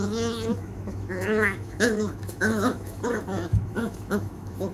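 Beagle puppies vocalizing in play as they tussle: one longer wavering cry, then a run of short, sharp yaps and whines.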